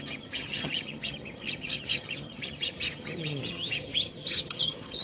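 Ducklings peeping, many short high calls repeating and overlapping throughout.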